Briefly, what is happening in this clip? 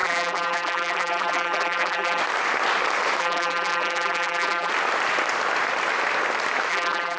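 An audience of lunch guests applauding.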